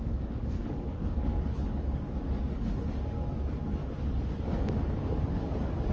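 Steady low rumble of a vehicle, with faint light clicks roughly once a second.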